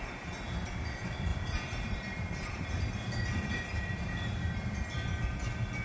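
Ringing chime-like tones holding at several pitches over a rough rumble of wind on the microphone; the sound cuts out abruptly for a moment near the end.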